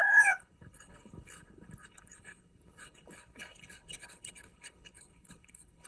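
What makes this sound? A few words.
cat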